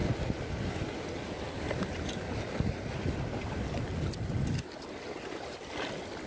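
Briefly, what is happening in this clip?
Small sea waves washing over a concrete seawall and breakwater rocks, with wind rumbling on the microphone.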